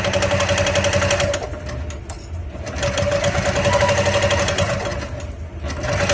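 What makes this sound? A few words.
sewing machine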